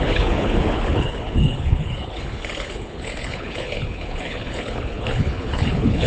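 City street noise heard from a moving bicycle: a steady low rumble of wind and road noise, with a few faint short high beeps about one and a half seconds in.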